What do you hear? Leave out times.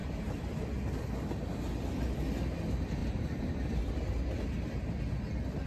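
Freight train cars (covered hoppers, tank cars and boxcars) rolling slowly past, a steady rumble and clatter of steel wheels on the rails.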